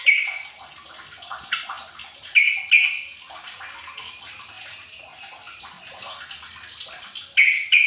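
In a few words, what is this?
bulbul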